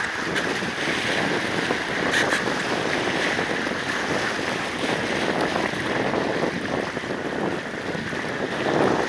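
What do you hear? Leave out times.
Small waves washing and splashing against boulders at the water's edge in irregular surges, with wind buffeting the microphone.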